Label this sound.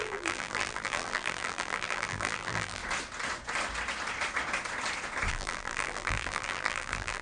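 applause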